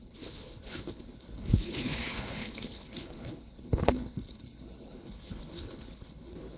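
Crinkly rustling of small craft items being handled by hand, loudest in a longer crinkle about one and a half seconds in, with a soft knock about three and a half seconds in.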